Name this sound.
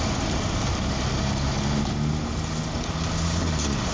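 vehicle engines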